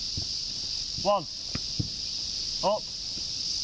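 Steady, high-pitched drone of a summer insect chorus, with a couple of short knocks about halfway through.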